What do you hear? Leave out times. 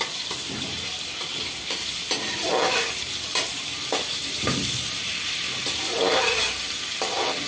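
Melted butter sizzling and foaming in a hot metal kadhai while a steel spoon stirs it, with a steady hiss.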